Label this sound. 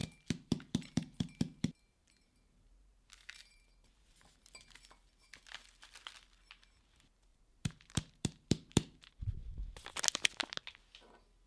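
milling machine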